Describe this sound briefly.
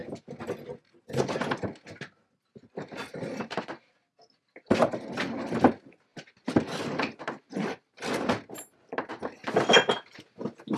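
J.H. Williams No. 16 chain pipe wrench and its heavy link chain being slid and set down on a wooden workbench: a string of irregular clanks, scrapes and thunks, with the chain links jangling.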